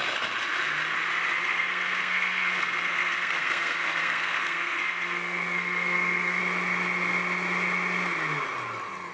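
Countertop blender with a glass jar grinding vanilla cookies into fine crumbs. The motor starts abruptly, runs steadily, then is switched off about eight and a half seconds in and winds down, its hum falling in pitch as it fades.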